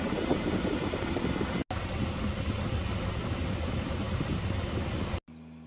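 Dashboard ventilation blower of a 2008 Hyundai Grand Starex running hard, a loud steady rush of air through the vents while hot air from the heater is blowing. About five seconds in it cuts to a much quieter steady hum.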